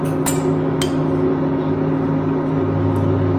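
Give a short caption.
Metal spoon stirring custard powder into milk in a small steel bowl, clinking against the bowl a few times.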